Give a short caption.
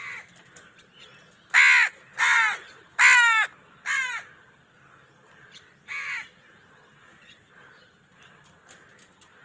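House crows cawing: about eleven short caws at uneven intervals.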